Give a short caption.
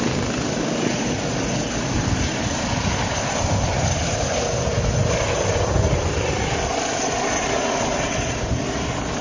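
Eurocopter EC135 air-ambulance helicopter running, with a steady high turbine whine and rotor noise.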